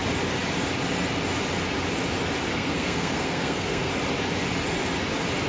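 Tractor's diesel engine running steadily under load while pushing snow with a front blade, heard from inside the cab as an even, low drone.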